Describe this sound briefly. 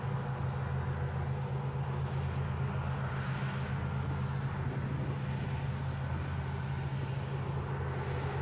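Palesse GS12 combine harvester working a wheat field, its engine and threshing machinery a steady low drone.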